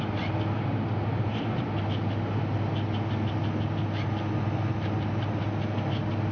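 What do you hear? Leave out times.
2004 Link-Belt 330 LX long-reach excavator's diesel engine running steadily while the boom and arm are worked, with light clicking from the machine now and then over the steady engine hum.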